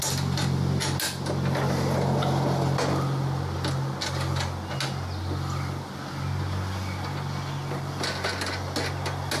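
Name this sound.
lawn mower parts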